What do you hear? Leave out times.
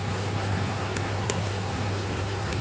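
Steady low hum and hiss of background equipment noise, with a few faint light clicks from hands handling a rubber band, toothpick and ceramic frag plug.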